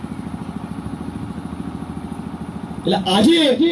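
A small engine running steadily with a rapid, even pulse. A man's voice through a microphone comes in near the end.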